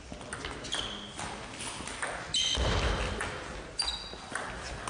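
Table tennis rally: the celluloid ball clicking back and forth off the rubber bats and the table top, with some short ringing pings and a loud thump about two and a half seconds in.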